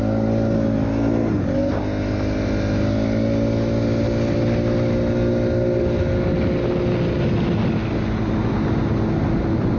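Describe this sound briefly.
Polaris Sportsman ATV engine running while riding, its pitch rising and falling as the throttle opens and closes.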